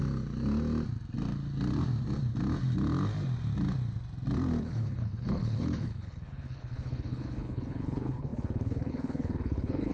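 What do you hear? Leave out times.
Single-cylinder four-stroke enduro dirt bike being ridden, its engine note rising and falling with the throttle.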